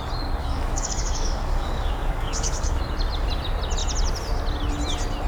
Berlin-Buch, derelict skater park - morning ambience, walking
Berlin Buch, walking over an derelict skater park.
(Sony PCM D50, DPA4060)